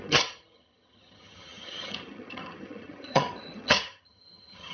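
Sharp metallic clicks of a cordless drill-driver and parts knocking against a transmission case: one near the start and two about half a second apart after about three seconds, with faint handling rustle between.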